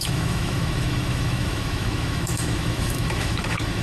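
A handful of separate computer keyboard clicks, spaced irregularly, over a steady low hum of room tone.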